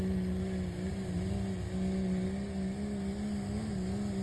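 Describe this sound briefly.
Turbocharged diesel pickup engines at full throttle pulling a weight-transfer sled, each held at a steady high rev.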